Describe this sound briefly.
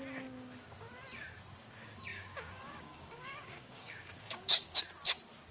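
Baby macaque giving short, shrill angry screams in bouts.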